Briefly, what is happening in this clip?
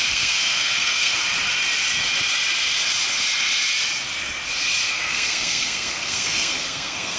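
English Electric Lightning's twin Rolls-Royce Avon turbojets running on the ground: a steady high turbine whine over a jet rumble.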